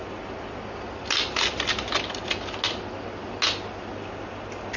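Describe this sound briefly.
Scattered sharp clicks and taps of a pen-style precision screwdriver and its small metal bits being handled as a bit is taken from its plastic bag and fitted.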